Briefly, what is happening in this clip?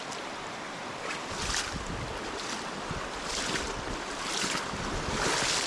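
Wading through a shallow, cold river.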